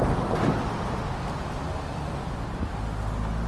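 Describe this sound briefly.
Road traffic.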